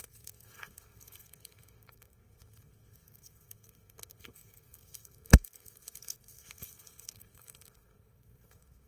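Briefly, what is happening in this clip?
Kindling crackling and snapping.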